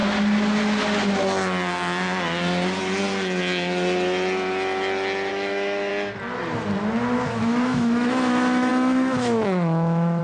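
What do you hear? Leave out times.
Rally car engines revving hard and changing gear as the cars pass one after another, the pitch climbing, dropping back and climbing again several times.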